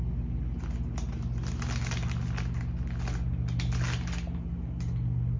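Plastic candy wrapper of Smarties Squishies crinkling as it is handled and opened. There is an irregular run of crackles from about half a second in until about four and a half seconds in, over a steady low hum.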